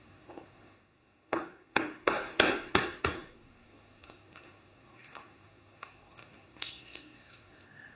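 An egg knocked sharply about six times in quick succession to crack its shell, then quieter crackles and clicks as the shell is pulled apart over a glass bowl.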